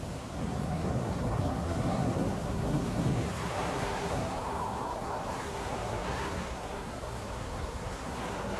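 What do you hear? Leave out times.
Hurricane storm noise on a phone's microphone: heavy wind-driven rain over floodwater, with low rumbling gusts that swell louder a couple of times.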